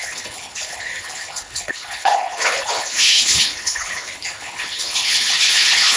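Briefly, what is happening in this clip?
Hot spring water trickling from a bamboo spout into a wooden bath tub.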